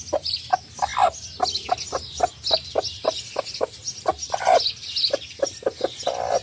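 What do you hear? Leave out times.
Broody hen clucking as she settles onto her eggs.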